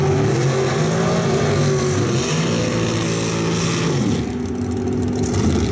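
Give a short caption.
Drag-racing cars' engines running hard on the strip, the pitch climbing and dropping back several times.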